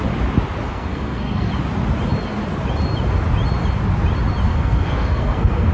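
Low rumble of wind on the microphone, with a bird faintly calling a run of short, high notes about twice a second from shortly after the start until near the end.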